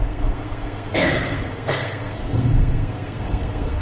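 A man coughing twice, about a second in and again just before the two-second mark, over a steady low rumble.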